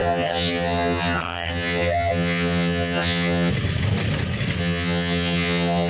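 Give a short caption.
Jeep engine and drivetrain running as it drives over a rough dirt track, a steady low rumble heard from inside the cabin.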